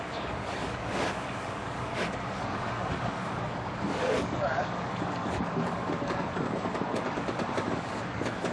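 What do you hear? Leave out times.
Outdoor horse-show arena ambience.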